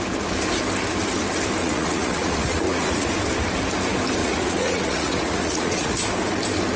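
Chicken in yogurt gravy simmering in a pan on low flame, a steady faint bubbling, with a few light knocks of the stirring spoon against the pan.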